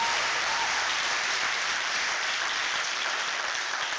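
Audience applauding, a dense steady patter of clapping that begins to ease off near the end.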